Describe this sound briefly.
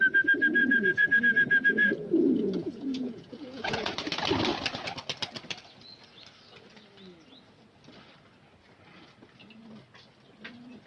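Domestic pigeons cooing.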